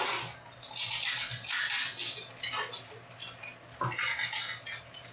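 Foil trading-card pack wrappers crinkling and rustling in several bursts as packs are pulled from a stack and handled.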